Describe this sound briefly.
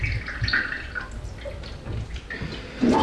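Water splashing and dripping at a kitchen sink during washing up.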